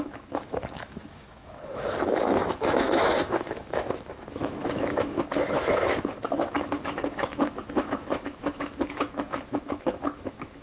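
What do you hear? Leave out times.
Ramen noodles from budae-jjigae being slurped and chewed close to the microphone.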